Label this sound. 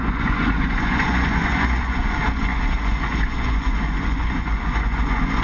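wind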